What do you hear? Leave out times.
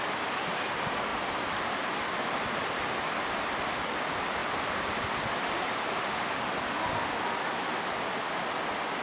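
Water of a small rocky waterfall cascading over the rocks in a steady, even rush.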